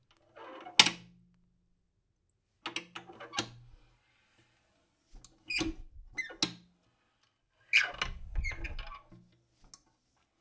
Sound effects > Objects / House appliances
A-B Wooden stove door opening and closing
Subject : An A-B recording of a Wood stove / fireplace door opening and closing. Date YMD : 2025 04 19 Location : Gergueil France. Hardware : Tascam FR-AV2, Rode NT5 in a A-B 17 or 20cm configuration. Weather : Processing : Trimmed and Normalized in Audacity.
2025, A-B, AB, Closing, Door, Fireplace, FR-AV2, indoor, NT5, Opening, Rode, Tasam